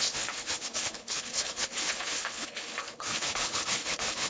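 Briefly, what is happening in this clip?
Scrubbing rust off a submerged cast iron table saw top in a vinegar bath: continuous irregular wet rubbing and scraping strokes on the iron, with a few short squeaks.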